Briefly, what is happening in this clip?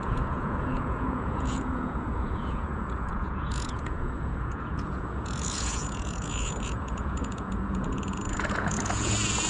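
Spinning reel clicking and buzzing, its drag backed off so line slips out.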